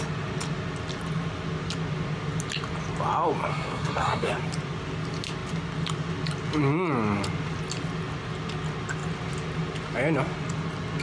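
A person eating spaghetti with chopsticks: quiet chewing with small wet clicks, broken by about four short hums from the eater's voice. A steady low hum runs underneath.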